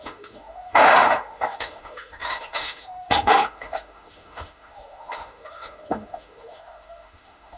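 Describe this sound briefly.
Chickens clucking.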